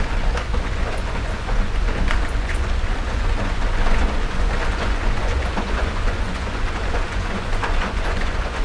It's 5.30am and the pigeons are gone leaving the crows in charge this morning who are probably in the apple tree 20 paces away sheltering from this shower of rain.
MixPre 6 II with 2 x Sennheiser MKH 8020s well inside the garage door.
West Midlands, England, United Kingdom, 31 July 2021, 05:32